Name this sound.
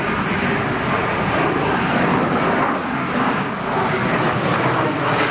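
jet aircraft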